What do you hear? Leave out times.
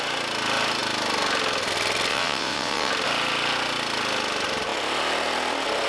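Small single-cylinder engine with a see-through cylinder head running steadily.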